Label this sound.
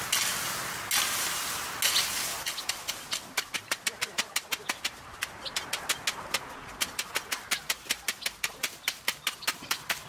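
shovel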